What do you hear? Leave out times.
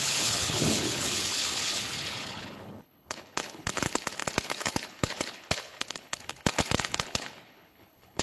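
Small consumer (F1) ground fireworks.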